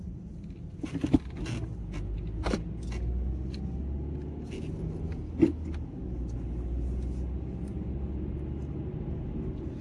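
Steady low rumble of a car heard from inside its cabin, with a few short clicks and knocks about a second in, near three seconds and near six seconds.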